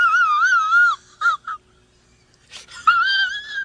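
A man crying with two high, wavering whimpers. The first lasts about a second, and the second starts about three seconds in, with short catches of breath between them.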